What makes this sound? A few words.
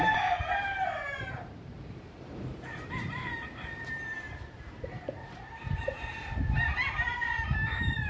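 rooster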